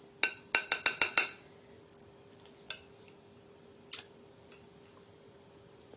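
Metal spoon clinking against a cut-glass salad bowl while stirring salad. A quick run of about six ringing clinks comes in the first second and a half, then single clinks about three and four seconds in and one more near the end.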